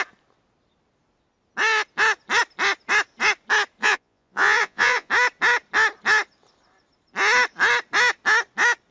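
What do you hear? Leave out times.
Wooden duck call blown in long series of hen-mallard quacks (the 'осадка' landing call), eight runs of three to eight quacks each, to turn passing drakes.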